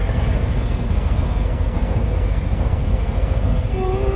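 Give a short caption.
Harley-Davidson Milwaukee-Eight 117 V-twin motorcycles running, a heavy low rumble.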